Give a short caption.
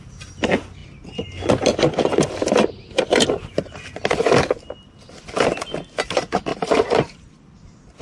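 Hands rummaging in an open plastic tackle box.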